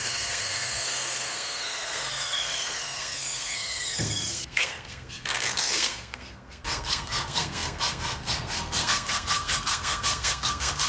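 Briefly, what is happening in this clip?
A small belt grinder runs steadily as a wooden hammer handle is pressed against its sanding belt.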